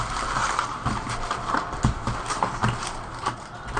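Foil-wrapped 2015-16 Upper Deck Series 1 hockey card packs crinkling and rustling as they are pulled out of the hobby box, with irregular soft taps as they are set down on a stack.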